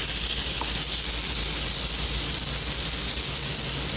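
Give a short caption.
Chicken breast pieces frying in hot avocado oil in a non-stick pan: a steady sizzle with many small pops and crackles as the pieces are stirred.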